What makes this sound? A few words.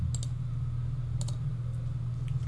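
computer mouse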